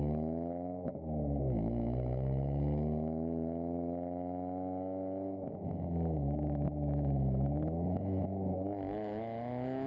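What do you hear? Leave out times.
NC Mazda MX-5's four-cylinder engine heard at the tailpipe through a Tomei ExPreme Ti titanium midpipe and muffler, with a very aggressive note. It is revved up and down over and over, each rev rising and falling in pitch.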